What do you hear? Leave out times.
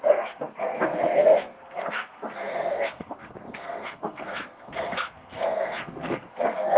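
Rottweiler vocalizing in short, irregular bursts as it plays, while it paws and pushes a rock across a concrete patio, with brief scrapes and knocks.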